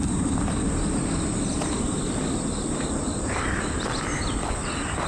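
A steady, high-pitched chorus of insects chirping in the grass, with a few footsteps crunching on gravel, loudest about three and a half seconds in.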